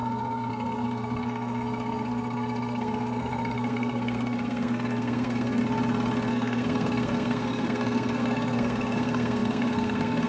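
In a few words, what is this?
film projector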